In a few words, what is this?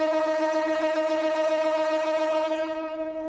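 train horn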